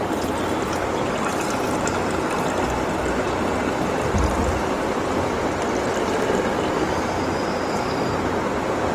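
A steady, even hiss that holds unchanged throughout.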